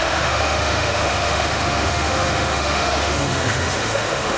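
Belarus MTZ 510 tractor's diesel engine running steadily under load as it pulls a loaded sugarcane trolley, its low note changing about three and a half seconds in.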